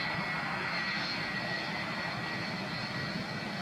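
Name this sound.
jet engine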